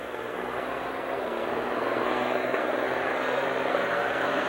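Farm stock diesel tractor running at full throttle under heavy load while dragging a weight-transfer sled down the pulling track. It grows louder over the first two seconds, then holds steady.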